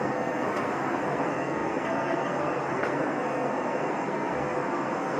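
Steady cabin roar of an Airbus A320neo in flight, heard inside the cabin over the wing: the engines' drone and the rush of air past the fuselage, even in level with a faint steady hum underneath.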